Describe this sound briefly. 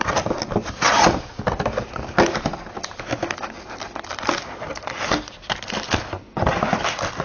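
Plastic wrapping and trading-card pack wrappers being torn open and crinkled by hand, an irregular run of crackles and sharp rips that starts suddenly.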